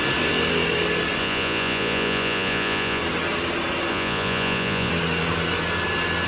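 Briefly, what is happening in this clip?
Dyson 360 Vis Nav robot vacuum running steadily, first in quick mode.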